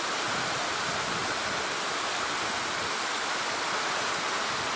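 Fast river rapids rushing through a narrow rock channel, a steady, even rush of white water.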